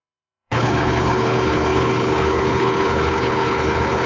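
Towing motorboat's engine running steadily at speed, under a constant rush of wind and water. It starts abruptly less than a second in.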